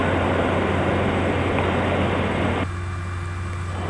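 Steady rushing hum of large-hangar background noise over a constant low drone, its upper hiss cutting off abruptly about three seconds in.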